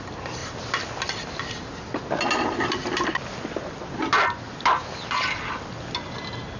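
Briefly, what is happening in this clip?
Cutlery clinking and scraping against bowls and a cast-iron pot-lid griddle during eating, in scattered short clicks and a few longer scrapes, over a steady background hiss.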